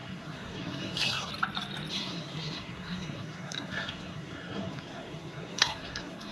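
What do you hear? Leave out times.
Milk poured from a steel tumbler into a glass bowl.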